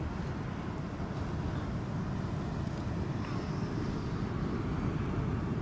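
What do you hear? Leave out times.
Steady rushing noise of coastal wind and surf, heaviest in the low range.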